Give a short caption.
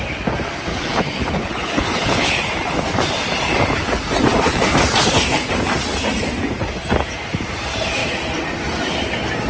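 Double-stack intermodal container freight train rolling past at close range: a steady rumble of steel wheels, with irregular clacks as the wheels cross the rail joints.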